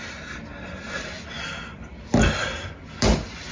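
Two heavy thuds a little under a second apart, past the middle, as a pair of dumbbells is set down on a carpeted floor, with heavy breathing from exertion between.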